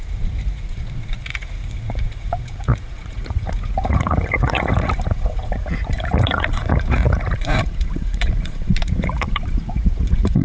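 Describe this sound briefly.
Underwater sound of a spearfisher among rocks.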